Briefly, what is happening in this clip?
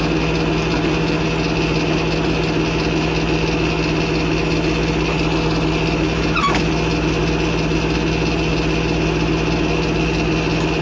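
HP Officejet 6500A inkjet printer mechanism running with a steady whir.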